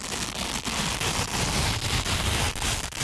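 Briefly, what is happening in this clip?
Hook-and-loop (Velcro) tape being slowly peeled apart, a long, dense crackling rip repeated pull after pull.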